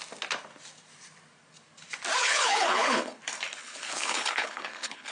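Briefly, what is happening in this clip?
Cardboard delivery box being opened and plastic grocery packaging crinkling and rustling in irregular bursts as the groceries are handled and lifted out, with a few short sharp taps.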